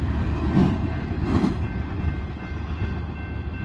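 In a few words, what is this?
freight train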